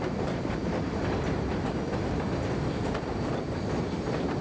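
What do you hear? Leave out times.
Kawasaki R68A subway train running past, a steady rumble of wheels on rails with rapid clicking over rail joints, a few sharper clicks and a faint high steady whine.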